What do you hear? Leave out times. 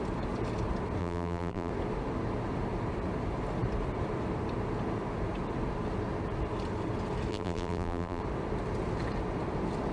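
Steady engine and road noise of a car driving, heard from inside the cabin.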